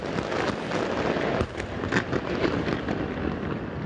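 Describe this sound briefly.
Fireworks display.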